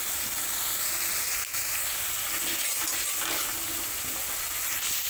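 Masala paste of tomato and ground spices, with chilli powder just stirred in, sizzling steadily in hot oil in a kadai as it is fried down. A few short scrapes of the spatula through the paste about three seconds in.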